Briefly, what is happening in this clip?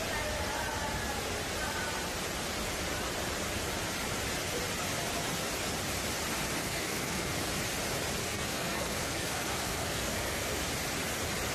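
Steady rushing of Fukuroda Falls, a large multi-tiered waterfall: a dense, even wash of falling-water noise with no pauses.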